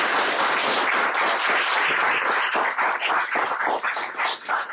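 Audience applauding: dense, loud clapping that thins to scattered claps near the end.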